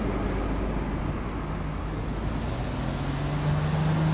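Exhaust note of a Subaru Impreza Sport 1.6i's flat-four (boxer) engine at the tailpipe, idling steadily and getting a little louder near the end.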